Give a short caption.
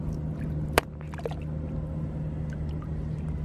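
Shallow lake water sloshing and trickling as snails are gathered by hand from among water plants, with a few sharp clicks. A steady low hum runs underneath.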